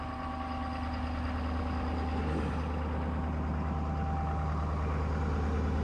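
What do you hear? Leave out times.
Ford Super Duty pickup's engine idling steadily shortly after being started, a deep, even hum.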